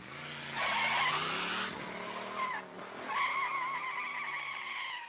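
A car peeling out: the engine revs up and the tyres squeal twice, the first time about half a second in and the second time from the middle for about two seconds, with a wavering pitch.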